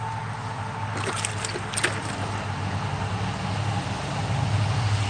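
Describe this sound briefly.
A low, steady rumble that grows gradually louder.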